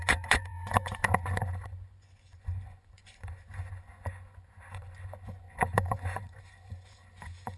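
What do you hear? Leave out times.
Low wind and handling rumble on a body-worn camera moving outdoors, with scattered knocks.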